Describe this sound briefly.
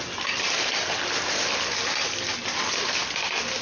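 Thin clear plastic bag crinkling and rustling as it is handled around a speaker, with irregular sharp crackles throughout.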